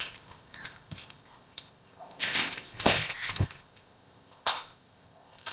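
Raw eggs being cracked open with sharp taps of a small knife blade on the shell and broken into a glass mixing bowl: a string of separate clicks and shell cracks, the loudest one a little before the end.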